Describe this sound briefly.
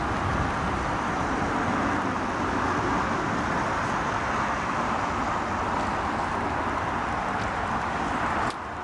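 Model train running on an outdoor garden track: a steady rolling rumble of wheels on rails.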